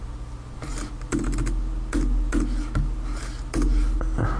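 Computer keyboard keystrokes typing, about seven short clicks spaced unevenly, over a faint steady low hum.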